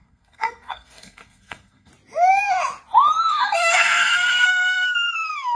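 Baby bursting into tears: a few short whimpers about half a second in, then a short rising-and-falling wail and a long, loud cry that slowly falls in pitch and wavers near the end.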